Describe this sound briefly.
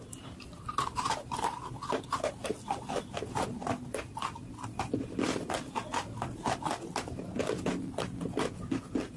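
A person biting and chewing dry clay chunks: bursts of sharp, crisp crunches as the lumps crack between the teeth, with quieter pauses between the bites.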